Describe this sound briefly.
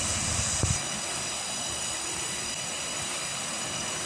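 Steady outdoor background hiss and hum.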